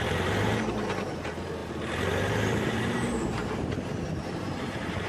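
Yanmar 1160SR turbo-diesel tractor engine running as the tractor drives, heard from the driver's seat. It swells louder twice, near the start and again about one and a half seconds in.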